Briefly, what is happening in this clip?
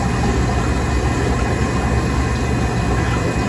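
Steady low hum with an even hiss, the running noise of aquarium equipment such as a filter or pump, with no distinct events.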